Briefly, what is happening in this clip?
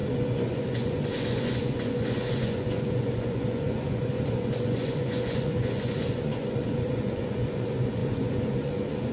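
Steady hum of a workshop fume extraction fan with a constant tone, broken by spells of crackling hiss from a welding arc.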